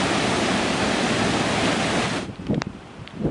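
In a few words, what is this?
floodwater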